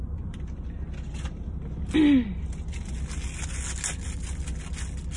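Thin plastic topping packet crinkling and crackling as it is folded and crushed by hand, with a few sharper crackles. About two seconds in comes a short hum of a voice that falls in pitch, all over a steady low hum.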